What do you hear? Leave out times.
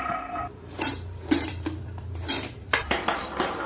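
Many glass marbles rolling and clattering down a wooden and plastic marble run, clicking against each other and against the wooden tracks and bowls.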